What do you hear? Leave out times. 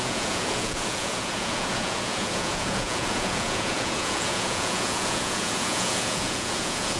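Hurricane Ida's wind and rain making a loud, steady rushing noise, swelling a little in gusts.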